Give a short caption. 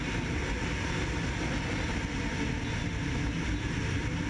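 Kawasaki ZX-6R's inline-four engine running at steady cruising revs, mixed with heavy wind and road noise rushing over the back-mounted camera. The sound holds steady, with no gear changes or revving.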